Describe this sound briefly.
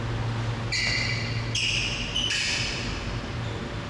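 Badminton play on an indoor court.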